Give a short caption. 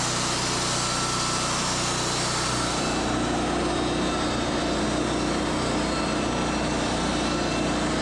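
Wood-Mizer portable band sawmill running steadily, its engine humming while the band blade cuts lengthwise through a white oak log.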